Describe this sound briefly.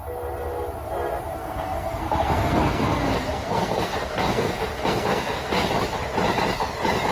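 Amtrak passenger train of stainless-steel coaches passing at speed, with a rhythmic clatter of wheels over the rail joints. It builds as the train approaches.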